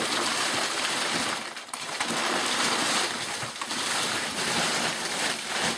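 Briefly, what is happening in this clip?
Large woven sacks being heaved and shoved across a table top.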